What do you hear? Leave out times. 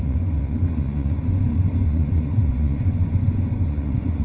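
Steady low rumble of engine and airflow noise in the cabin of a Boeing 737-800 in flight, heard at a window seat beside its CFM56-7B turbofan engine.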